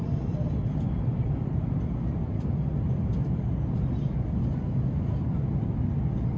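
Steady low rumble of an Airbus A330-900neo's cabin noise, the drone of its engines and the airflow past the fuselage, with a few faint ticks.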